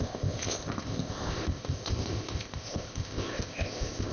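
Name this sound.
pet chewing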